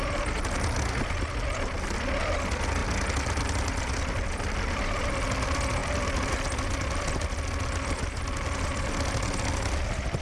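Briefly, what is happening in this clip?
3D-printed RC tank's drive motors and gears whining as it drives over grass, with a heavy rumble of the tracks shaking the onboard camera. The whine wavers in pitch as its speed changes.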